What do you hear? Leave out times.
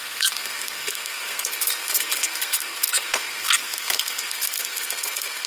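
Scattered clicks and light metal knocks of a Prinsu aluminium roof rack being shifted into place on the roof.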